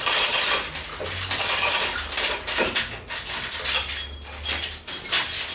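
Rapid, repeated metallic clinking and rattling of metal parts being handled, with short high ringing notes.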